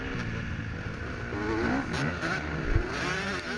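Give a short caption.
KTM 250 dirt bike engine heard on board, revving up and down through the gears.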